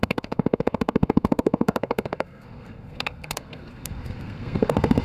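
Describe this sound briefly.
Ratchet of a band-type piston ring compressor clicking rapidly as its hex key is turned to tighten the band around a piston. There are three runs of quick, even clicks.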